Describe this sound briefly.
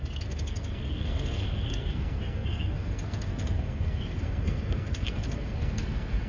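A moving bicycle rattling and clicking, its wire basket and frame shaking over a paved path, with steady wind and tyre rumble on a handlebar-mounted camera.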